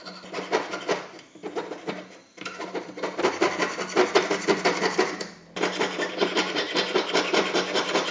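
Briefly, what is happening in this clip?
Jeweller's piercing saw cutting through a thin metal plate on a wooden bench pin: rapid back-and-forth strokes in long runs broken by short pauses.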